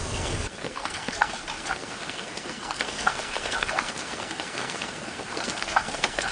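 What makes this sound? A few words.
bird bathing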